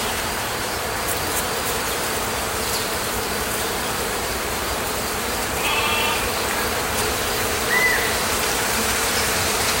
Soundscapes > Nature
Hawthorn ambience 04/22/2022
Magical sound around hawthorn tree in full bloom
farm-land, cat, sound-tree, hawthorn, bees, field-recordings, Sounds-trees, psychedelic, fairy-tree